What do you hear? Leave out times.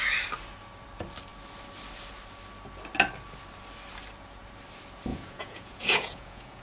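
Kitchen handling noises while filling cabbage rolls.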